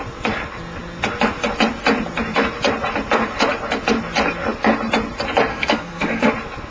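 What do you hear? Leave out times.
Boxing gloves punching a heavy bag in quick combinations of two to five hits.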